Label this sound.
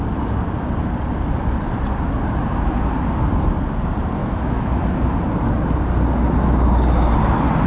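road traffic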